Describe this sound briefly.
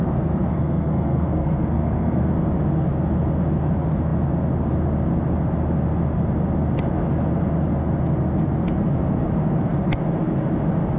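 Steady cabin drone of a Boeing 737-800 in flight, heard from a window seat beside the wing: the hum of the CFM56-7B turbofan engines and the rush of air past the fuselage.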